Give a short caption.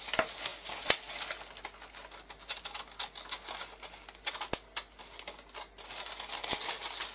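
Thin rice paper sheet being lifted and handled, rustling and crinkling, with scattered light clicks and a few sharper ticks.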